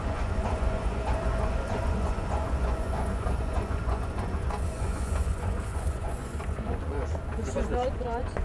Praha, Mustek, subway
Mustek subway station, escalator ride from lowest to street level